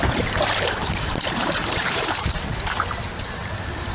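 Kayak paddle strokes in river water: splashing and dripping, with a couple of sharp clicks about a second in, and the splashing dying down near the end.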